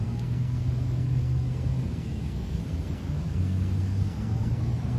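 A low, steady rumble with a droning hum underneath, whose pitch steps down a little about three seconds in.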